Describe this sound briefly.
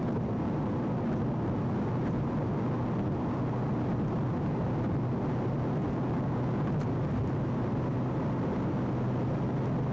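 Steady engine and tyre noise heard from inside a vehicle cruising at motorway speed: an even low hum that does not change.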